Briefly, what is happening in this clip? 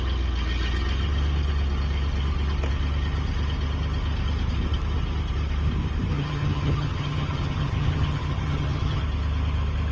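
1965 Corvette Sting Ray's V8 running shortly after a cold start, a steady low exhaust note with small changes in pitch as the car is moved.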